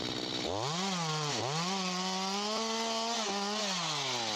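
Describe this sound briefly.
Stihl two-stroke chainsaw cutting into a coconut palm trunk.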